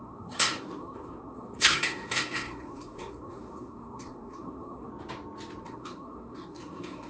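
Die-cast toy cars being handled and picked up off a wooden table: a few sharp clicks and taps in the first three seconds, then faint scattered ticks over a steady low room hum.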